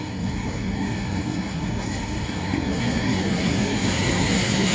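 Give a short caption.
Turbine sound of a Union Pacific 'Big Blow' gas turbine-electric locomotive: a jet-like roar that grows steadily louder.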